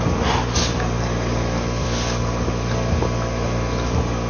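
Steady low electrical hum from a heater, with a couple of faint, brief soft noises over it.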